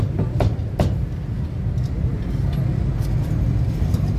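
Sharp knocks and clicks, three in quick succession in the first second and a few scattered ones later, over a steady low rumble of street traffic.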